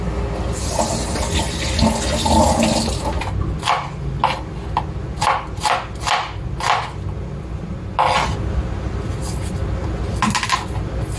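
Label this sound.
kitchen knife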